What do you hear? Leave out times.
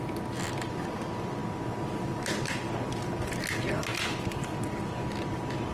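Sharp clicks and snaps of plastic wiring-harness clips and corrugated loom being worked loose by hand from under an LS V8 engine.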